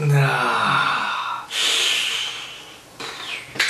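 A man's wordless vocal groan, falling in pitch, followed by a long breathy exhale and a fainter breath near the end.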